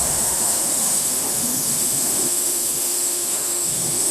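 Yard Force compact electric pressure washer spraying a high-pressure water jet: a steady hiss of spray with a steady motor whine underneath.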